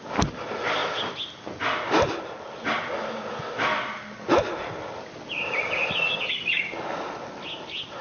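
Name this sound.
bird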